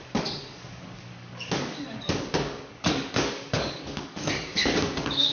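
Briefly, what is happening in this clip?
Boxing gloves smacking against focus mitts: many sharp punches in quick, irregular flurries, several pairs hitting at once, with voices over them.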